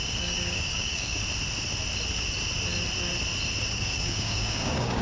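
Crickets chirping in a steady, faint, high-pitched drone. A rushing noise swells up near the end.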